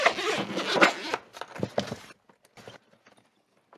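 The zipper of a padded trumpet case being pulled open, a rasping run of about two seconds that then stops.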